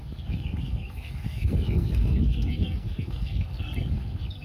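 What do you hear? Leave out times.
A flock of baby chicks peeping steadily while they peck at feed.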